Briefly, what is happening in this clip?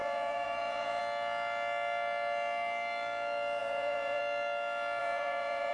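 Outdoor tornado warning sirens sounding a loud, steady tone that holds its pitch without rising or falling.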